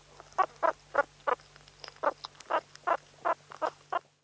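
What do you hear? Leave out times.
Meerkat calls.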